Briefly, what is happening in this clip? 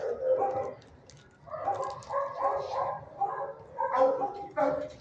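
Dogs barking in a shelter kennel, a dozen or so short, sharp barks coming one after another throughout.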